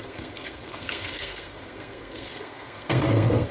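Washed basmati rice poured from a glass bowl into a pot of boiling water, pattering softly into the water. Near the end comes a louder stretch of a silicone spatula stirring the rice in the pot.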